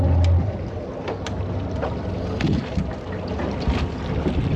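Low wind rumble on the microphone for the first half second, then a few light knocks and one louder thump about two and a half seconds in: footsteps and gear handling on a small aluminium boat.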